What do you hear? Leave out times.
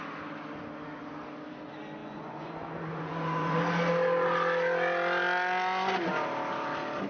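Ferrari 458 XX race car's V8 engine at high revs as it approaches unseen along the track.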